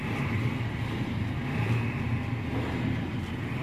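Royal Enfield Scram 411's 411 cc single-cylinder engine running with a steady low note.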